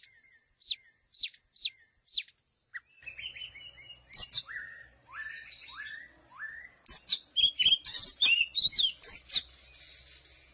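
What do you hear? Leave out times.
White-rumped shama singing loud, varied phrases of rapid whistles and trills, separated by short pauses.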